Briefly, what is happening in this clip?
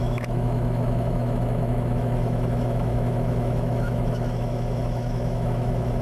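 Drill press motor running steadily, spinning a plastic pinewood derby wheel in its chuck while a hand-held blade shaves the wheel thinner.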